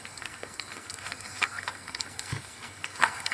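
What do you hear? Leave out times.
Mother dog licking a newborn puppy: faint wet licking with scattered soft clicks.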